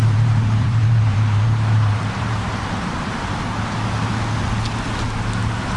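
FPV quadcopter in flight: a steady, loud drone of motors and propellers mixed with wind noise, its low hum easing slightly about one and a half seconds in.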